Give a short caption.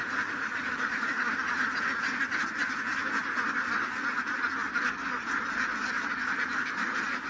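A large flock of domestic ducks quacking continuously, a dense chorus of many birds at once.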